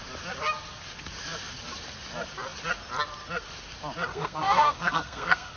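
Geese honking, a run of short calls one after another, busiest and loudest about four to five seconds in.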